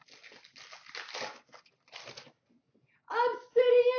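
Hockey cards and plastic card holders being handled: a longer rustling, sliding burst followed by a shorter one a second or so later.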